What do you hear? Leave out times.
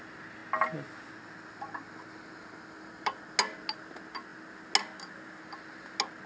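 Hammer tapping on steel at the rear crankshaft hub of a Caterpillar 3412 engine while fitting the rear crankshaft seal.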